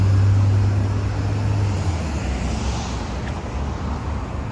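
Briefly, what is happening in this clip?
Street traffic: a steady rumble of passing cars.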